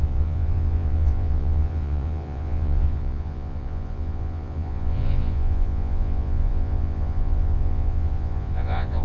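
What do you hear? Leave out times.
Car travelling at road speed, heard from inside the cabin.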